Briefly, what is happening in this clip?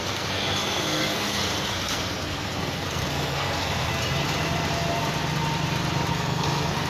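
Steady engine-like drone with a low hum, with a few faint clicks and two brief high-pitched squeaks.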